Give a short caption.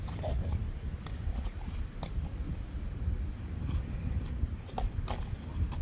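Wind buffeting the microphone in a low, steady rumble, with irregular sharp clicks and knocks of a Friesian horse's hooves on a concrete yard.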